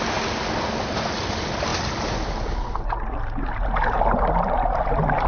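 Open-ocean water splashing and rushing beside a boat, with wind buffeting the microphone. About two and a half seconds in, the sound turns abruptly muffled and dull, a low rumble with bubbling as heard from a camera underwater.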